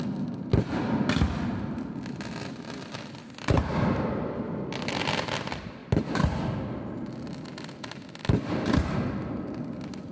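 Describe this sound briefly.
Fireworks display.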